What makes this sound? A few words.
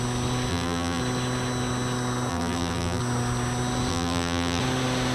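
model airplane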